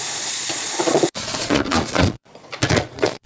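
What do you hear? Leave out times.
Running tap water and plastic fridge bins and shelves being handled and knocking together, in short clips with abrupt cuts between them.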